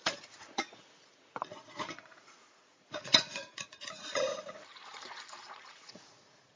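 Stainless steel camp pot, lid and nested bowl clinking and scraping as the cookset is taken apart, with one louder ringing clank about halfway through. Then water is poured into the pot, a splashing rush that lasts about two seconds and fades out.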